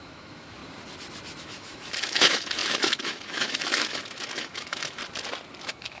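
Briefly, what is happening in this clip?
Plastic food packet crinkling as it is handled.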